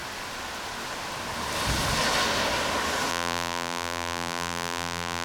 while windows are open, Maribor, Slovenia - night rain
August 2014